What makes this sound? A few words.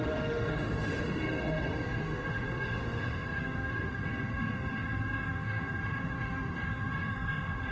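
crossing bell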